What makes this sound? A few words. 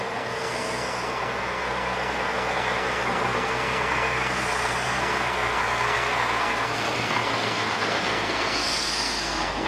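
truck engine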